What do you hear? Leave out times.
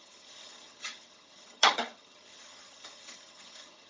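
Curly hair being handled and brushed up into a clip, soft scratchy rustling through the hair.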